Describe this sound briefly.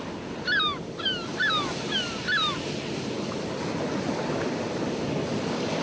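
Ocean waves washing on a shore, swelling and falling back in slow surges.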